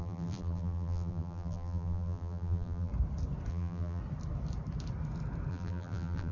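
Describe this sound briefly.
Outdoor ambience: an uneven low rumble of wind on the microphone, with scattered faint clicks and crackles.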